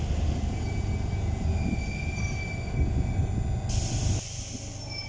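Paris Métro MP14 rubber-tyred train running past at close range as it leaves the platform, a steady rumble with several thin, high squealing tones over it. The sound changes abruptly about three and a half to four and a half seconds in.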